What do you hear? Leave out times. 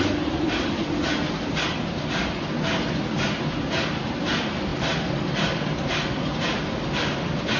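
Continuous peanut roasting machine running.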